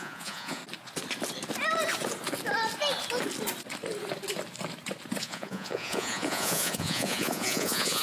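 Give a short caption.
Children's voices outdoors, shouting and calling without clear words.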